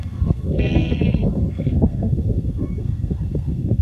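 A single wavering bleat, under a second long, from a herd of sheep and goats, about a second in. A low rumble of wind on the microphone runs under it and is the loudest sound.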